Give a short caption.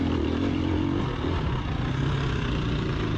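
Off-road dirt bike engine running under load on a trail, its pitch rising and falling with the throttle.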